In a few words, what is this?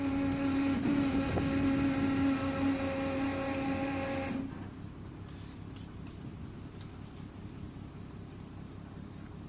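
hoist motor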